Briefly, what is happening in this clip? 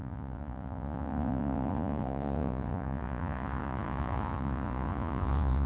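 Road traffic noise.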